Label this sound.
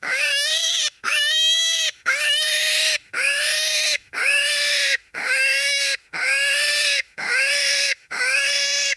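pig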